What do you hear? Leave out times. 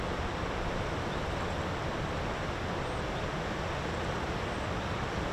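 Steady outdoor background noise: an even hiss with no distinct events.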